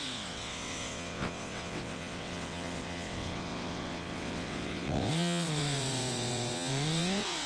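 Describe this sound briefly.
Two-stroke chainsaw cutting dead, dry oak in several bursts. Its engine note sags as the chain bites into the wood and climbs back as it frees.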